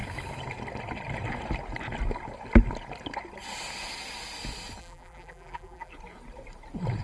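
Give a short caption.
Scuba diver breathing through a regulator, heard underwater through a waterproof camera housing.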